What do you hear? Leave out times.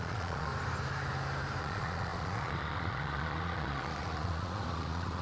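1972 Ford F250's carbureted engine running at freeway speed, heard inside the cab as a steady low drone with road and wind noise.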